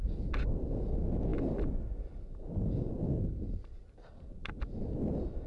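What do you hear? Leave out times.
Wind rushing over a helmet-mounted camera's microphone during a rope jump's fall and swings.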